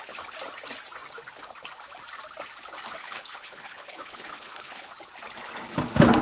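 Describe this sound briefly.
Water running from a hose pipe and splashing into a plastic basin, with hands sloshing in the water as poultry is washed.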